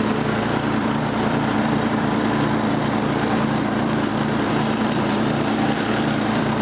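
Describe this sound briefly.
The 12 hp Briggs & Stratton engine of a 1999 Murray rear-engine riding mower running steadily at a constant speed as the mower drives along.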